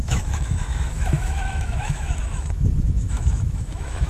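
Electric motor and gearbox of an RC scale crawler whining as it drives down a ramp onto gravel, the pitch rising and falling with the throttle, over a steady low rumble.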